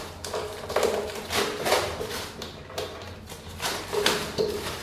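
Utility knife slitting the shrink-wrap and cardboard of a flat-pack box. It makes a series of short, uneven scratchy cutting strokes, about two a second.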